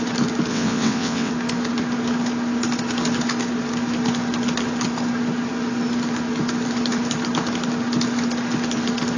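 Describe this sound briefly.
Steady, irregular typing on a keyboard: a continuous patter of light key clicks, with an occasional louder keystroke. A steady low hum runs underneath.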